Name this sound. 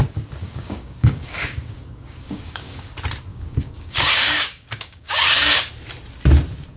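cordless drill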